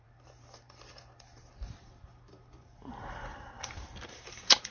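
Trading cards being handled and sorted: soft rustling and ticks of card stock, growing busier about three seconds in, with one sharp click near the end.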